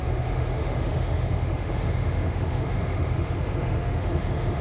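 EMD two-stroke diesel locomotive engine running steadily, heard from inside the locomotive: a low rumble with a thin steady whine above it, the whine of the Roots blower.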